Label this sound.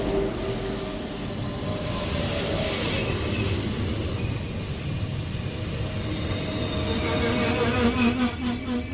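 train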